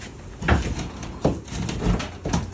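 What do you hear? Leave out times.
Plastic casing of a wall-mounted air conditioner indoor unit knocking and clunking irregularly as it is pushed and worked onto its wall mounting plate.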